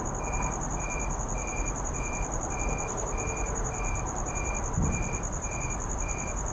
Emerald Dove Dr, Santa Clarita, CA, USA - 4th of July ambience
Several minutes of firework ambience from afar. A few closely explosions, but most softly in the distance.